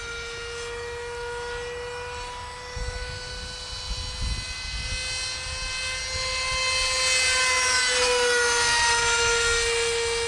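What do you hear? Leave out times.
50 mm electric ducted fan of an RC F-16 jet whining steadily in flight.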